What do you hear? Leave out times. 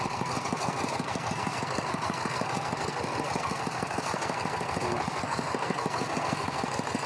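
Single-cylinder engine of a two-wheel walk-behind plough tractor running steadily in a muddy rice paddy, a fast, even knocking beat of firing strokes.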